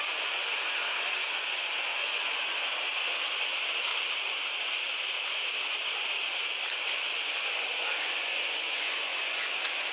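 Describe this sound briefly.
Steady hiss.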